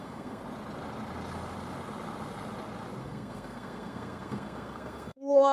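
Diesel engine of a concrete mixer truck running as it drives slowly, over steady street traffic noise. About five seconds in it cuts off abruptly, and a loud held vocal cry starts.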